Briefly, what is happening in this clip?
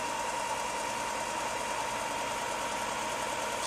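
Bench belt sander with a coarse 60-grit belt running at speed: a steady motor whine over a loud hiss.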